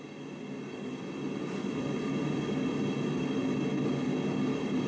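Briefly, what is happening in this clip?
Blacksmith's forge running with a steady, dense noise, heating the steel.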